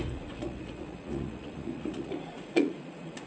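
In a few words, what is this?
hand tools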